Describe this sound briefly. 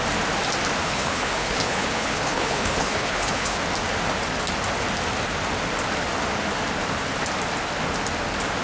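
Steady rain falling on a wet street and pavement, with many sharp clicks of drops striking close by.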